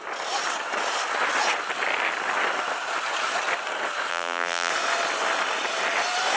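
Electric dirt bike being ridden: a Sur-Ron Light Bee with a KO Moto Factory Spec motor and controller, under steady rushing wind noise. A faint electric motor whine rises slightly in pitch over the second half.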